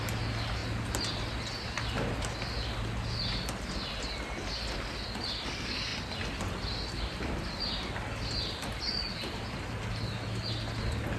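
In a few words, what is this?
bird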